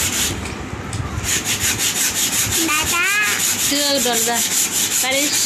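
Sandpaper rubbed by hand back and forth along a wooden plank, about five quick strokes a second, with a short pause about half a second in. From about two and a half seconds in, a few short pitched calls with gliding pitch sound over the sanding.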